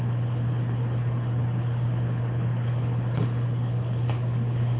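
Steady low hum with a faint hiss, and a sharp click about three and a half seconds in, with a fainter one about a second later, as rigid plastic card holders are handled.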